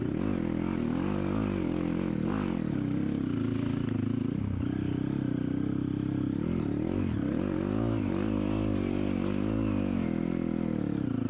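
Dirt bike engine running under load, its revs rising and falling again and again as the throttle is worked.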